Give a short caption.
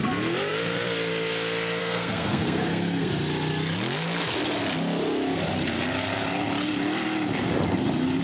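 Mega truck engine revving hard, its pitch climbing and dropping again and again as the truck is driven through dirt.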